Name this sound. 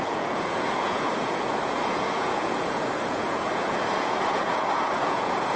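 rain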